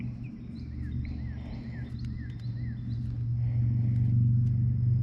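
A steady low drone, getting a little louder after about three and a half seconds, under a songbird singing a quick series of short falling chirps over the first three seconds. A few faint clicks sound as a hook is worked out of a small bluegill's mouth by hand.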